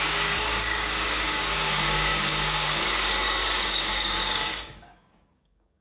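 Bosch GSB 180 Li 18V cordless impact drill running under load, an 8 mm bit cutting through 14-gauge iron sheet with a steady motor whine and grinding. The drill stops about four and a half seconds in, its motor winding down.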